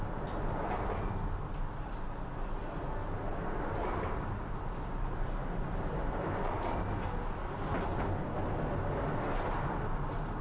Soundscapes > Urban
Sound taken underneath bridge with cars hitting ramp as they cross.